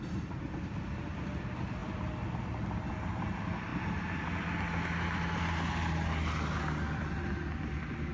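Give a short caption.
A Union Pacific coal train's hopper cars rolling steadily past with a low rumble and wheel clatter, under a faint steady wheel squeal.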